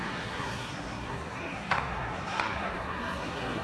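Ice hockey play heard from the stands over steady arena noise: skates on the ice and two sharp clacks of sticks and puck, about two seconds in and half a second later, with another near the end.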